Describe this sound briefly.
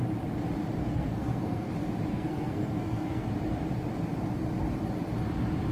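Cabin noise inside a Boeing 777-300ER with its GE90 engines running at ground idle: a steady low rumble with a constant hum.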